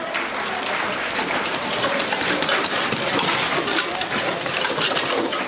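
Costumes made of plastic bags, cans and bottles rustling and crinkling as the performers wearing them move: a dense, steady crackle full of small clicks.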